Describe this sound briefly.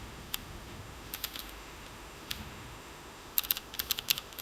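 Sporadic keystrokes on a computer keyboard: single clicks and short runs of taps with pauses between them.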